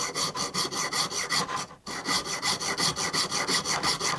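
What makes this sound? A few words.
hacksaw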